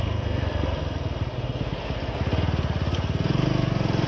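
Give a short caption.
Motorcycle engine running under way, its pitch climbing and dropping several times as the rider opens and closes the throttle.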